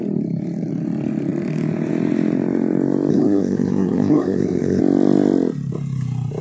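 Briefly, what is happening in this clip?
Small motorcycle engines running under load as the bikes ride across a rice paddy carrying sacks of grain. The engine note wavers in pitch and grows louder as a bike approaches.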